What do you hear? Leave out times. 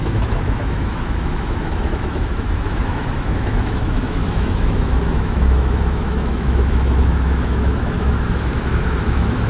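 Steady low rumble of outdoor city noise, like traffic.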